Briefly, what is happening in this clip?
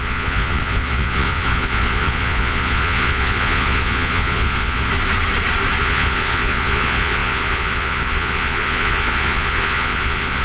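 Honda motorcycle riding on the freeway.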